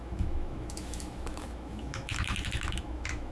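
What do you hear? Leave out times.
Fast typing on a custom mechanical keyboard, a SingaKBD Unikorn R2.1 with Harimau tactile switches on an FR4 plate and GMK keycaps. A few scattered clicks come first.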